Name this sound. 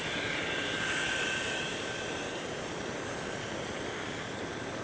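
RC plane motor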